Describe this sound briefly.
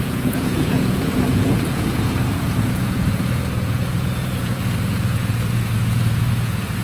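Steady outdoor background.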